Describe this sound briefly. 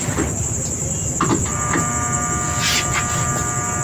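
A few switch or handling clicks.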